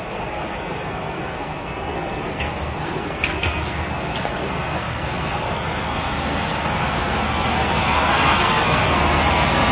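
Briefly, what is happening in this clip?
Class 47 diesel locomotive 47828 approaching and passing at speed.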